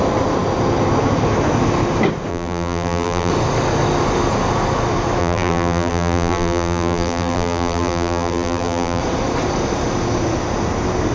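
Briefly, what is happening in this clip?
Heavy truck's diesel engine running with tyre and road noise while driving, heard from outside the cab.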